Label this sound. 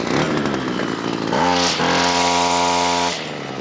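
string trimmer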